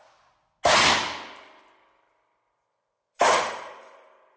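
Two rifle shots about two and a half seconds apart, each a sharp crack followed by a short echo off the walls of an indoor range.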